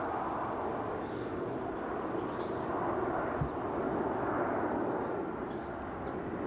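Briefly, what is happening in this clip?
Boeing P-8A Poseidon's twin CFM56 turbofan engines passing overhead: a steady jet rumble that grows slightly louder.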